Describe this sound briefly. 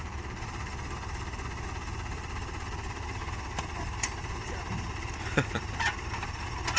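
Light diesel dump truck engine idling.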